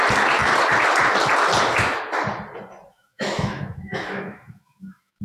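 Applause from a small audience, dying away about two and a half seconds in, followed by two short bursts of noise.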